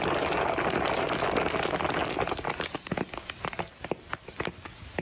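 Popcorn popping in a wok over a wood fire: a dense, rain-like crackle of many kernels bursting at once that thins out about halfway through into separate, scattered pops.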